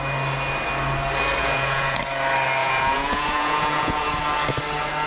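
Volvo D5 five-cylinder diesel engine running steadily with the newly fitted auxiliary belt, its even hum shifting slightly in tone about three seconds in. A few light knocks come near the end.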